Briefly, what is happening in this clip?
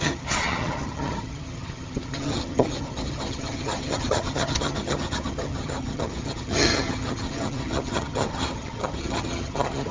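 Black felt-tip marker scribbling on paper, with rapid back-and-forth strokes filling in a solid black area.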